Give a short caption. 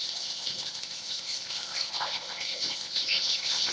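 Pieces of rohu fish frying in hot oil in a wok.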